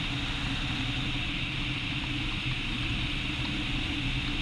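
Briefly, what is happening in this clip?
Cherokee 80 motor yacht running at speed.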